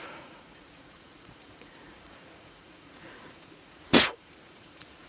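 Heavy rain falling on the bush, a faint steady hiss. About four seconds in there is a single loud, sharp knock.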